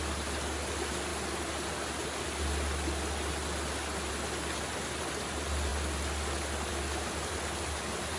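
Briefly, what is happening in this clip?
Mountain river flowing steadily.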